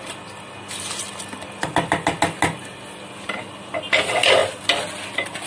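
Metal utensil clinking and scraping against a cooking pot. A quick run of about seven sharp knocks comes about one and a half seconds in, a short scrape near the middle, and more clinks with a hiss near the end.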